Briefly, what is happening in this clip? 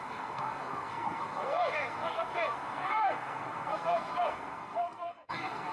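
Indistinct shouts and calls of young players and spectators ringing out across an outdoor football pitch, many short separate cries over a steady open-air background.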